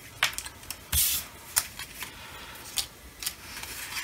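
Die-cut paper ephemera pieces being handled and set down on a desk: a few faint paper rustles and light taps, the loudest about a second in.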